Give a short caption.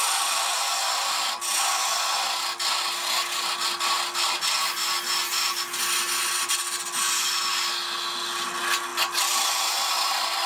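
Wood lathe running with a steady motor hum while a turning tool cuts the spinning areca root, shavings scraping off continuously.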